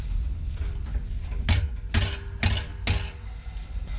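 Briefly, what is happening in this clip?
A stainless steel exhaust pipe is worked by hand onto a pickup's exhaust mid-pipe. It gives repeated metal knocks and clanks, and the pipes rub and scrape against each other.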